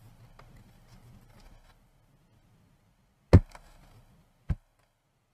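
Plastic laptop case being handled, closed and turned over onto a desk: faint handling noise, then two sharp knocks about a second apart, the first louder, and a short rustle near the end.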